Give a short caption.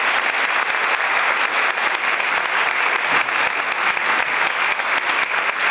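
A large audience applauding steadily: many hands clapping in a dense, even patter that holds at one level throughout.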